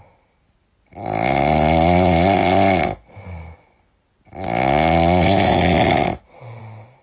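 Small dog snoring in its sleep: two long, loud snores about three seconds apart, each followed by a shorter, fainter one.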